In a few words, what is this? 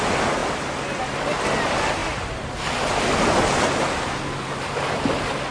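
surf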